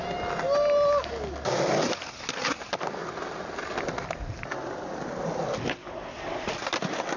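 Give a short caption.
Skateboard wheels rolling on rough concrete, broken by many sharp wooden clacks as the boards pop, land and hit the ground during tricks.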